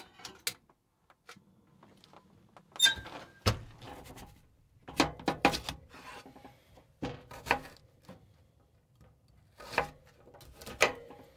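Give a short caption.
Items being handled and set down in a small camper kitchen: a run of clicks, knocks, clatters and scrapes.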